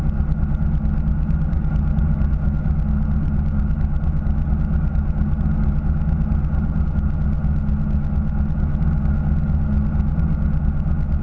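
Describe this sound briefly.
Fishing boat's engine idling, a steady low hum that stays even throughout.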